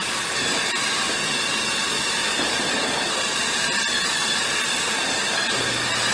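Waring commercial Big Stix immersion blender with its whisk attachment running steadily, whipping a large batch of cooked potatoes into mashed potato.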